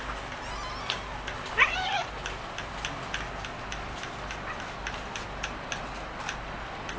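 Domestic cats meowing outdoors: one meow about one and a half seconds in, the loudest sound, and another near the end, over faint scattered ticking.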